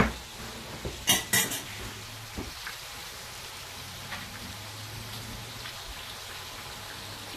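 Ground-beef patties frying in a hot pan: a steady sizzle, with a few sharp clacks of utensils or pans in the first couple of seconds.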